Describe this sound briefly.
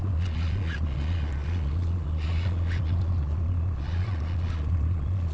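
A boat motor running steadily with a low hum, with faint scattered ticks from a baitcasting reel being cranked as a hooked fish is reeled in.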